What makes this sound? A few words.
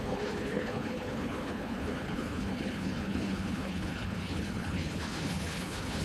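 freight train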